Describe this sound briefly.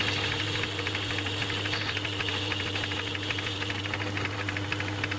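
Metal lathe running steadily, its motor and gearing giving an even hum, while a twist drill in the tailstock chuck bores into the spinning workpiece.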